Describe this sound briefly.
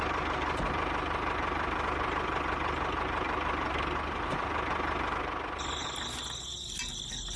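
An engine running steadily, with a knocking, idling character.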